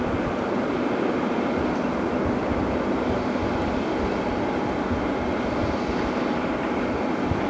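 Heavy diesel engine of a quarry truck or loader running steadily, a constant low hum under a broad mechanical drone.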